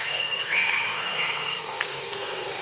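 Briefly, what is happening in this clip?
Steady high-pitched insect drone.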